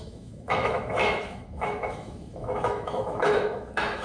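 Pinion gear being worked out of a Volvo Penta DPS sterndrive lower-unit gear case: metal parts scraping and rattling against the housing in three short bursts about a second apart.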